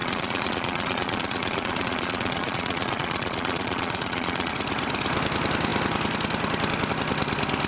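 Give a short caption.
Small Tecumseh push-mower engine pull-started: two short cranks on the recoil cord.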